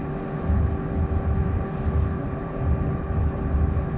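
Low, uneven rumble with a faint steady hum underneath; no distinct event.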